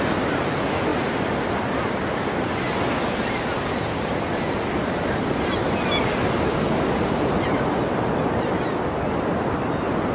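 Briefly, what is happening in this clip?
Ocean surf washing steadily, with a few faint short high chirps now and then.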